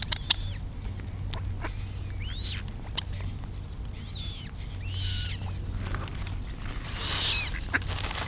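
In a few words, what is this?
waterfowl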